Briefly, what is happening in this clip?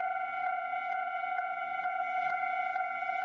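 Japanese level-crossing warning bell ringing in a steady, quick repeating clang.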